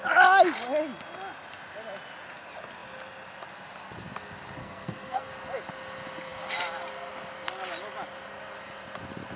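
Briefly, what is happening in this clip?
Football goalkeeper drills: scattered thuds of the ball being struck and caught.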